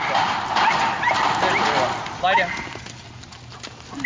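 Dog yipping and barking: a few short rising yips in the first two seconds, then a sharper bark about two and a half seconds in.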